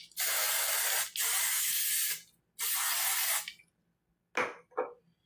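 Self-tanning spray hissing out of an aerosol can in three steady sprays of about a second each, with a few shorter sounds before and after.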